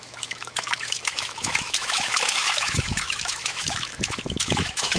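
Water trickling and pattering into a shallow inflatable paddling pool, with a run of short splashes in the second half.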